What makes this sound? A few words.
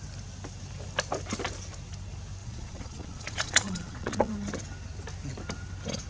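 monkeys handling objects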